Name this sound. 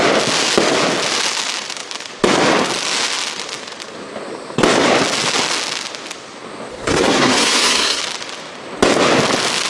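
fireworks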